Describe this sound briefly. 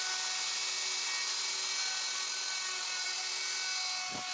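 Handheld plunge router running at full speed while its carving bit cuts relief grooves into a board, giving a steady high whine over a loud hiss.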